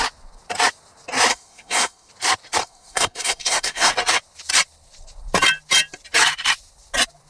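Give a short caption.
Handheld gas string trimmer running at speed, its pitch wavering slightly.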